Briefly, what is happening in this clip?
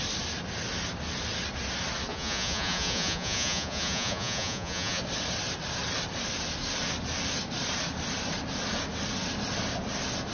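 Hand sanding with 800-grit sandpaper on a pad across a shellac-finished rosewood veneer, to level the finish.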